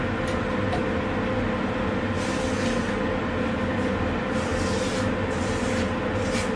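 Electric tilt-head stand mixer running steadily, its motor humming as the beater creams cake batter. Brief scraping sounds come over the top a few times.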